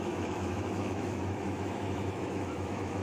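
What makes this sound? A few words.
fogging machine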